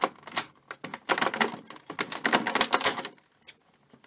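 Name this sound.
plastic packaging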